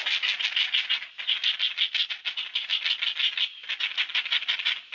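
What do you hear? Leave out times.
Great blue heron chicks begging at feeding time: a loud, continuous, rapid clattering chatter of clicks, with only brief breaks.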